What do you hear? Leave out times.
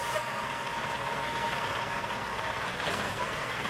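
Caterpillar 3406 inline-six diesel of a 1998 Peterbilt 379 idling steadily, with a steady high whine over the engine note. A few brief clicks sound through it.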